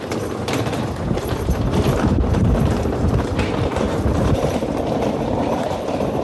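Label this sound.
suitcase wheels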